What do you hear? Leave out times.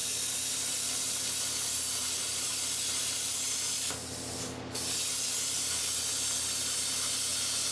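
Handheld plasma cutter cutting thin steel plate freehand: a loud, steady hiss of the arc and air, with a steady hum underneath.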